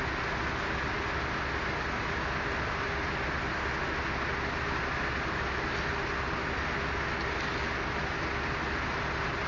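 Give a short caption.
Steady, loud engine-like machine noise with a constant low hum, unchanging throughout.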